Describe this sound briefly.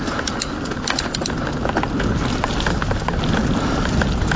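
Orbea Occam mountain bike riding over a dirt trail: a steady rush of tyre and wind noise on the action camera's microphone, slowly getting louder.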